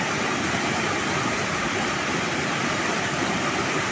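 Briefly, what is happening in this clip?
Mountain river rushing over boulders in a small cascade: a steady, even rush of white water.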